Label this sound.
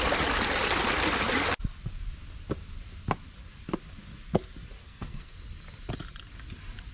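water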